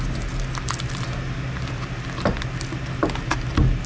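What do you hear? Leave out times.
Aluminium foil and duct-taped layers of a homemade armor panel crinkling and rustling as fingers pick through them.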